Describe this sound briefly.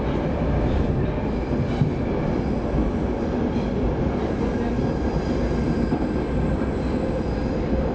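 Stockholm Metro train running through a tunnel, heard from inside the carriage: a steady loud rumble of wheels on track, with faint high wheel squeals coming and going.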